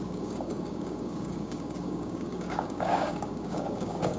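Diced onion being pushed off a plastic cutting board into a skillet with a utensil: light taps and scrapes of the utensil on the board, with pieces pattering into the pan.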